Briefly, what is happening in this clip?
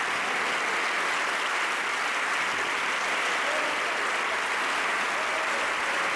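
Audience applauding: steady, dense clapping that keeps an even level.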